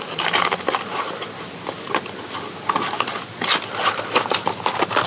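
Small cardboard blind box being opened by hand: irregular faint crackles, crinkles and small snaps of cardboard and packaging, the sharpest about three and a half seconds in.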